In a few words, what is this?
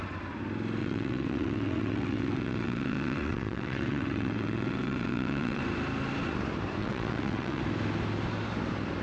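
motorcycle engine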